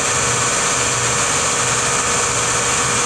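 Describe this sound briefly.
Steady electrical hum with hiss and no other sound: the noise floor of a silent home-movie film transfer.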